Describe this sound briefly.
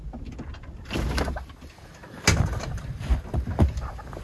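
Irregular soft knocks, scuffs and rustles of movement around a wooden poultry coop in the snow.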